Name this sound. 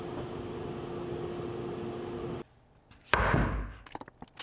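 table saw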